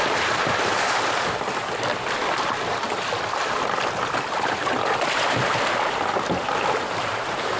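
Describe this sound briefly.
Choppy sea slapping and splashing against a sea kayak's hull, with wind buffeting the microphone.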